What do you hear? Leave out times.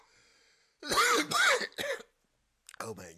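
A man laughing hard: two high-pitched squealing bursts of laughter.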